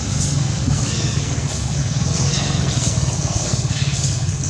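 Steady low rumble of motor vehicle engines, with short high chirps repeating about every half second to a second.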